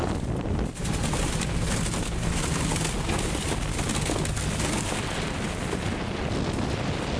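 Wind rushing into a car's cabin through a blown-out windshield and buffeting the microphone, loud and continuous, over the car's engine running as it is driven. Loudness dips briefly about half a second in.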